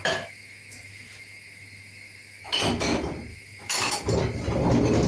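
Ceramic plates and bowls knocking and clattering as they are set into a dishwasher's racks, in a few separate knocks, then a busier run of clatter about halfway through.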